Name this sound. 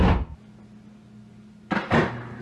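trunk lid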